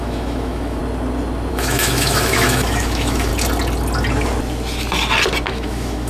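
Cooking water being poured off a paper bowl of instant noodles into a stainless steel sink drain: a splashing stream starts about one and a half seconds in and runs for a few seconds, draining the noodles before sauce goes on. A few light knocks follow near the end, over a steady low hum.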